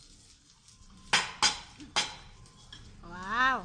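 A teppanyaki chef's metal spatulas clanging sharply three times in quick succession. Near the end a voice calls out once in a short rising-and-falling whoop.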